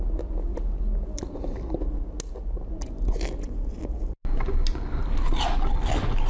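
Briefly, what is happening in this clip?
Close-miked biting and chewing of fresh strawberries, with scattered wet clicks and crunches.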